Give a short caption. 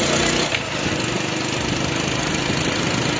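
Motorcycle engine running steadily while riding, with wind rushing over the microphone.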